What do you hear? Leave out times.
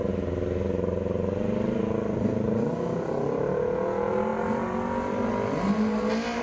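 Several large motorcycles idling and revving as they pull away one after another, the engine pitch rising and falling with each twist of the throttle.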